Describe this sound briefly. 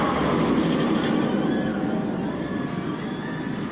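Outdoor amusement-park ambience: a steady rush of background noise with scattered distant voices.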